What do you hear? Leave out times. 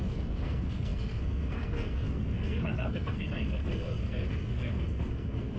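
Cabin noise of a Malaxa diesel railcar running at speed: a loud, steady rumble of engine and wheels with clicks from the rail joints and a steady engine drone beneath.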